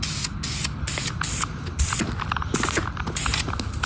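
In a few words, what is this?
spray can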